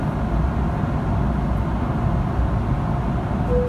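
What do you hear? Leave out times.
Steady cabin noise of a Boeing 777-300ER in cruise: the even, low rush of airflow and its GE90-115B engines heard from inside the cabin.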